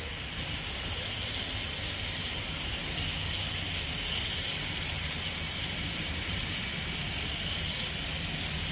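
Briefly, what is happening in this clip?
A long string of HO scale ore cars rolling steadily along model track, the many small metal wheels making a continuous, even patter.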